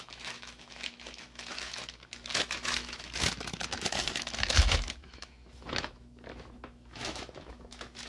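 Plastic grocery bags and produce packaging crinkling and rustling as groceries are rummaged through, with one dull thump about four and a half seconds in.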